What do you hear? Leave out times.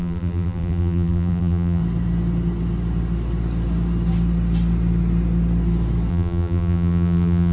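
Inside a Toronto Rocket subway car, the train's motors and wheels run with a steady low rumble and hum as it slows to a stop at a station platform.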